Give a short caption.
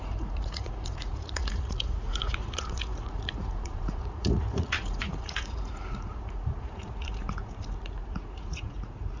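A small dog chewing and biting into raw chicken on the bone, with many irregular crunches and sharp clicks.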